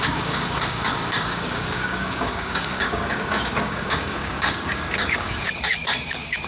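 Horse's hooves clopping on a paved road as it pulls a two-wheeled cart, in a quick, uneven run of sharp clops over the low rumble and rattle of the rolling cart. A steady high whine joins about five and a half seconds in.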